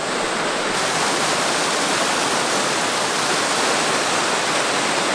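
A small cascade on a hillside stream: water rushing steadily over rocks and into a pool, fading in at the start.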